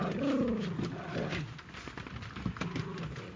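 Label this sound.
dog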